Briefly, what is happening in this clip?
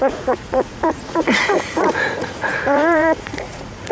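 A litter of young puppies whining and whimpering.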